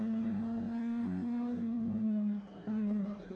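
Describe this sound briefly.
Race car engine heard from inside the cockpit, revving up and down as the driver works through the gears with a sequential shifter. The pitch climbs, breaks at each shift, and falls away under braking.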